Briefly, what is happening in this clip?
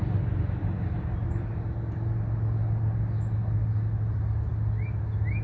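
Steady low engine hum of motor traffic.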